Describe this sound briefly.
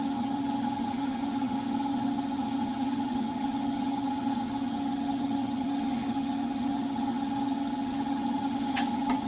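Steady mechanical hum of room equipment, low and even with a few higher steady tones.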